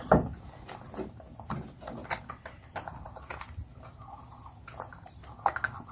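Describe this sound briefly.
Hens pecking at a plate of mash and chopped greens: faint, irregular sharp taps and clicks of beaks striking the plate, with a few louder knocks.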